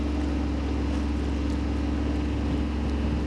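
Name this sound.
boat engine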